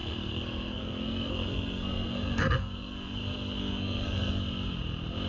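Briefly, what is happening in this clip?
Enduro dirt bike engine running under way, its revs climbing and dropping over and over with the throttle.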